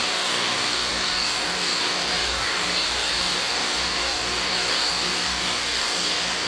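Steady electrical hiss and hum from an FPV video recording's audio channel, with a faint high whine that slowly rises in pitch and a low hum that pulses about twice a second.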